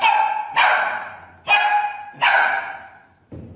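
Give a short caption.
Small curly-coated dog barking: about ten high-pitched barks in ones and twos, each fading with a short echo of the room.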